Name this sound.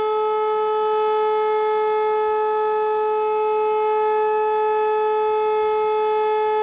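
siren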